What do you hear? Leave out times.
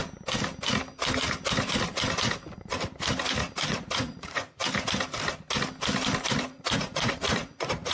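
Manual typewriter being typed on at a quick, uneven pace, each keystroke a sharp clack of the typebar striking.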